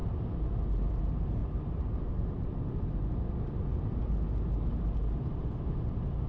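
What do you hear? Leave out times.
Airliner cabin noise during landing.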